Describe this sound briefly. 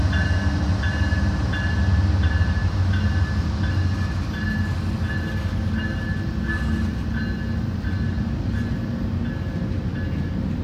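A Canadian National GE diesel locomotive passes close by.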